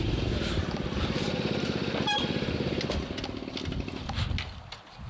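Small motorbike engine running with a rapid, even firing beat as the bike rides along, then easing off and quietening from about three seconds in as it slows.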